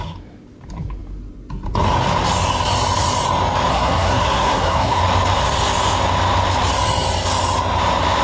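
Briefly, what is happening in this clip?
Ken Onion electric belt knife sharpener running, its abrasive belt grinding a knife blade.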